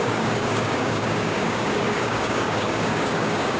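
Steady background noise: an even hiss with a faint low hum underneath, unchanging throughout.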